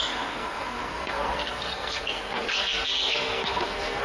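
Tennis ball struck by rackets and bouncing on a hard court during a rally: a few sharp knocks about a second apart, with high chirping in the background.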